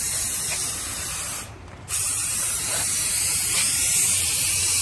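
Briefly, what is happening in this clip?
Aerosol spray paint can spraying.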